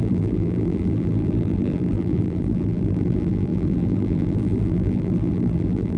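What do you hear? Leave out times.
Steady low drone of a Boeing 737-800's CFM56-7B turbofan engines and rushing airflow, heard from inside the passenger cabin during the climb after takeoff.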